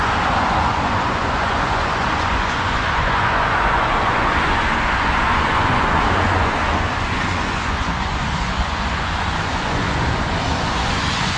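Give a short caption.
Street traffic noise with steady low rumble.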